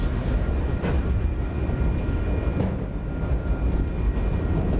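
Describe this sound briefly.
Autorack freight cars rolling past close by: a steady rumble of steel wheels on rail, with a few sharp clicks and a thin, steady high squeal through much of it.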